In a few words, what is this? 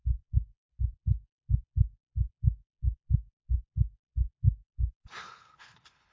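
heartbeat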